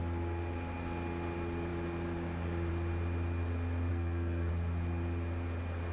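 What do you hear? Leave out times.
Cockpit noise of a DHC-6-300 Twin Otter on approach: its two PT6A turboprop engines and propellers drone steadily, a strong low hum with a slow wavering beat and a faint high turbine whine.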